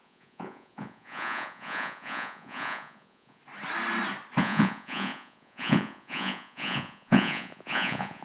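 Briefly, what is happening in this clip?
Cordless drill driving a wood screw through an oak ski rack into a wall stud, run in many short trigger pulses, each a brief whine that rises and falls in pitch.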